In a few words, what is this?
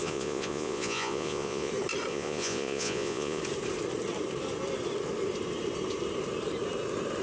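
frying pan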